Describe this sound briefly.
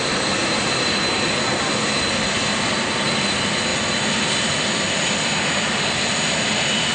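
Business-jet turbofan engines at low taxi power: a steady rushing hum with high whines over it that shift a little as the jets move.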